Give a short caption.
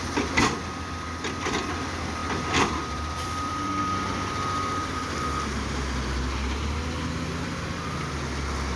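Heavy diesel engines running under load as a wheel loader tips and pats down crushed stone in a dump truck's body.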